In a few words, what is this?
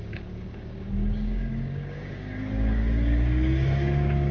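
vehicle engine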